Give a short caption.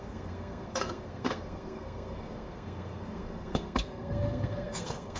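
Ceramic plate and utensils clinking and clattering as white rice is served from a rice cooker onto the plate.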